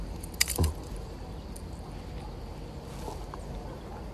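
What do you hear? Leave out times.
Fishing rod and spinning reel being handled.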